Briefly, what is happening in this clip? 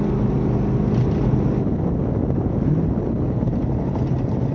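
1972 Ford Bronco race truck driving off-road at speed: the engine runs under load over heavy wind and road noise.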